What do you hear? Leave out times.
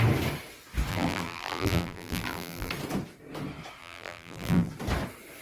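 Irregular soft thumps and knocks from footsteps on a hard floor and from handling the phone while walking into a room.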